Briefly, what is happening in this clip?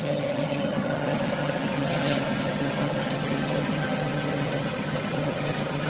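Propeller aircraft's engines running at idle inside the cabin during the landing rollout, a steady drone whose pitch sinks slightly as the plane slows.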